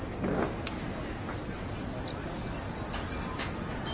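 Birds calling overhead with many short, high, arching chirps in quick succession, over a steady background of town ambience.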